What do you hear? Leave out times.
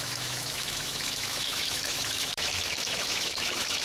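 Water pouring steadily from a sheet-waterfall spillway into an aquarium, splashing and bubbling where it hits the surface.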